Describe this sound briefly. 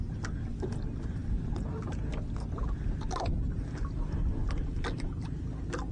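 Water sloshing against the hull of a small wooden outrigger boat, with a steady low rumble and scattered knocks and clicks of hands and fishing gear on the boat.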